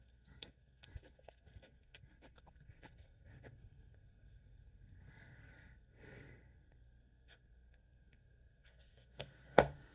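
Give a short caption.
Small metal clicks and scrapes of driver bits and a Leatherman multi-tool being worked as its loose pivot screw is tightened.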